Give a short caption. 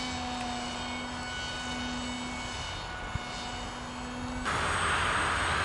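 Electric RC plane's motor and propeller in flight, a steady whine.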